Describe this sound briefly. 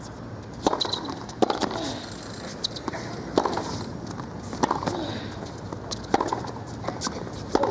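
Tennis rally.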